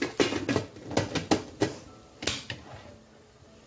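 Stainless-steel pressure cooker lid being twisted shut into its lock: a quick, irregular run of metal clicks and scrapes, fading out about two and a half seconds in.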